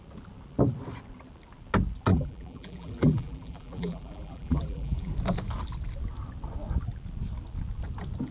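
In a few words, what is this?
knocking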